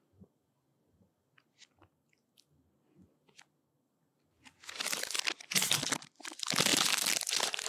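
A few faint soft clicks, then, just past halfway, loud crinkling of a Magnum ice-cream bar's plastic wrapper being pulled and torn open, in several bursts with brief pauses.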